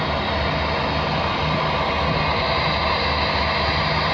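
Airbus A319 jet engines running at taxi power as the airliner rolls and turns: a steady rushing hiss with a faint high whine, under a low throbbing hum.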